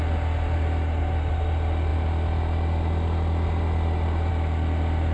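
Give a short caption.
Honda Monkey's single-cylinder four-stroke engine running steadily under way.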